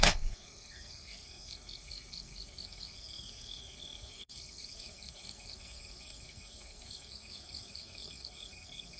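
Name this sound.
cricket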